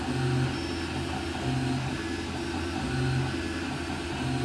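Stepper motors of a home-built CoreXY 3D printer humming as the print head moves around the bed while printing. The hum steps between a few pitches every half second or so as the moves change.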